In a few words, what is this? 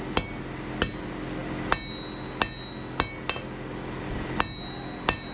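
hammer on anvil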